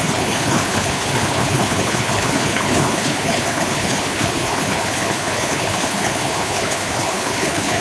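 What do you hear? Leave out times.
Steady heavy rain falling, an even hiss with no break.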